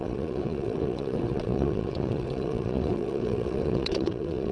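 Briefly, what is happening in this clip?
Wind rushing over an action camera's microphone on a moving road bicycle, with tyre noise on asphalt, steady throughout. A handful of short sharp clicks or knocks stand out, scattered through.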